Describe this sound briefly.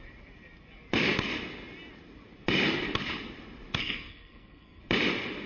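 Consumer aerial fireworks going off, with shells launching and bursting in about nine sharp bangs at uneven intervals, each dying away quickly.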